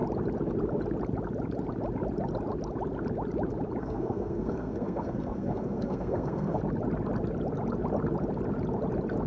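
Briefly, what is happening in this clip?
Steady fish-tank water ambience: an even, muffled bubbling and burbling with fine crackles, without change.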